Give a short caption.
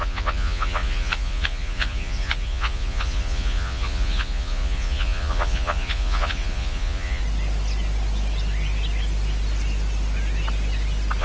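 Red-legged partridges calling in rhythmic series of short, rapid clucking notes.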